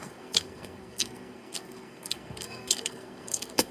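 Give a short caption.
A person chewing and crunching food close to the microphone, with many short, sharp crunches at an irregular pace.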